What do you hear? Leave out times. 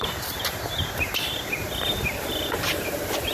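Basketball bouncing on an outdoor hard court: a few separate sharp thuds.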